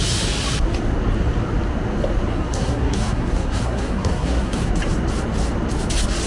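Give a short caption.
Paintbrush strokes on a plywood box, scratchy swishes of the bristles that come in runs, over a steady low hum.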